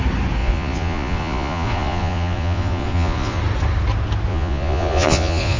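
A steady low rumble throughout, with one sharp click about five seconds in as the engine oil dipstick is pulled out of its tube.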